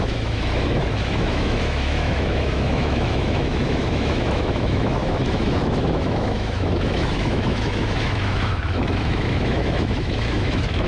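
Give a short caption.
KTM 390 Adventure's single-cylinder engine running steadily at low trail speed, with tyres crunching over loose rock. Wind buffets the microphone.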